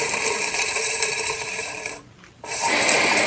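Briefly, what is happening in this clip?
Shimizu electric water pump running on test after repair, its motor and impeller giving a steady whir with a high hum.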